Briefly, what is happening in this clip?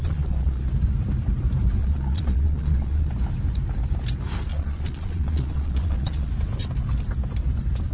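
Inside the cabin of a Honda CR-V driving over a rough dirt track: a steady low rumble of engine and tyres, with irregular clicks and knocks from stones and gravel under the tyres and the car jolting over the ruts.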